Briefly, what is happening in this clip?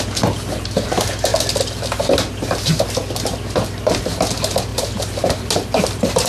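Pit bull puppy's claws clicking and pattering on a hardwood floor as he scampers about, mixed with a person's shuffling footsteps.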